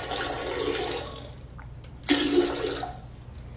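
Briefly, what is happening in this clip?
Toilet flushing.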